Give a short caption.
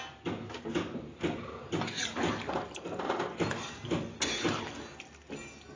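A spoon stirring a watery vegetable curry in a cooking pan, knocking and scraping against the pan in irregular strokes.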